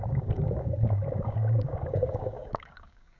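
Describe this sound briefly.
Sea water sloshing and gurgling against a camera at the sea surface, muffled, with scattered knocks.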